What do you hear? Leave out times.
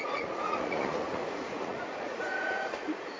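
Wooden passenger carriages of a steam-hauled train rolling along the track on a curve: a steady run of wheel clicks and rattle, with brief squeals from the wheels coming and going.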